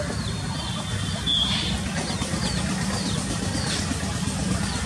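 A small bird chirping in short high notes, repeated about once or twice a second, over a steady low engine drone.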